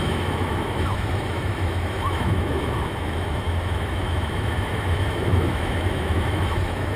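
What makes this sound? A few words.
wind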